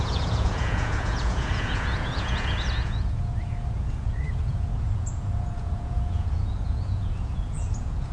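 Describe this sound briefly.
Outdoor field ambience fading in.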